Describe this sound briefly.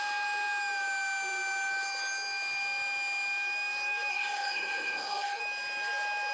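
DeWalt thickness planer motor running with a steady high-pitched whine, sagging briefly in pitch and recovering a few times as it takes load.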